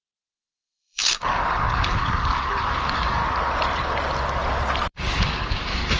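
Silent for about a second, then a sharp click as the sound comes in, followed by steady outdoor ambience: low wind rumble on the microphone and water lapping at a stone shore. The sound drops out briefly about four and a half seconds in.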